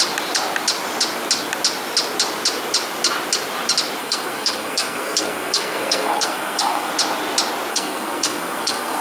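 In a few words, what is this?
hummingbird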